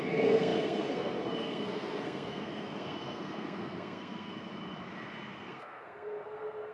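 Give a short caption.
Jet engines of taxiing F-22 Raptor fighters.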